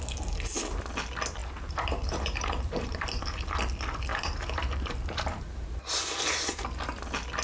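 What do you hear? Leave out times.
Close-miked eating sounds: slurping noodles and chewing jokbal (braised pig's trotters), a constant run of wet smacking and crackling mouth noises with a few louder slurps, over a steady low hum.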